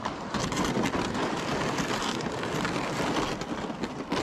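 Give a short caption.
Crunching and scuffing of people walking over frozen, crusty snow with ice-fishing gear.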